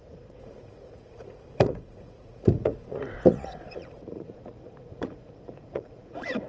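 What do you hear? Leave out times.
Scattered, irregular knocks and bumps on a Native Watercraft pedal kayak's hull.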